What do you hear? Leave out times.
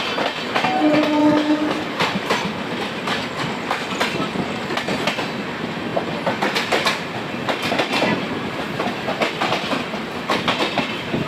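Sampoorna Kranti Superfast Express passing at speed on the adjacent track.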